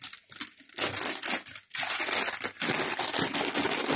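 Thin plastic bags crinkling and rustling as they are handled, in short bursts at first and then almost without a break from about two seconds in.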